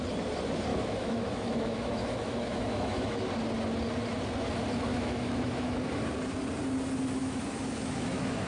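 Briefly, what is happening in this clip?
The 1916 Bernina Railway electric locomotive BB 81 rolling past close by, with wheel and rail noise.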